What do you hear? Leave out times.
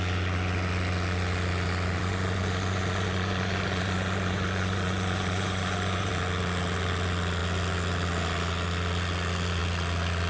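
Antique farm tractor engine running at a steady speed, a deep even drone that holds one pitch throughout.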